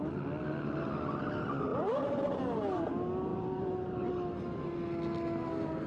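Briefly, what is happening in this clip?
Several motorcycle engines running together in slow group traffic.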